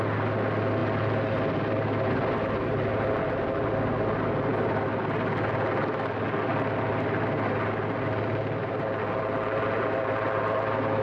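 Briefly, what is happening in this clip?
Eurocopter Puma twin-turbine helicopter hovering with a slung load on a long line. Its rotors and turbines run steadily: a constant low hum with a steady whine above it, unchanging in level.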